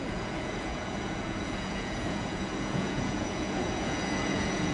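Electric suburban train approaching a station platform on curved track: a steady rumble of wheels and running gear with a thin high-pitched whine over it, growing slowly louder as it draws near.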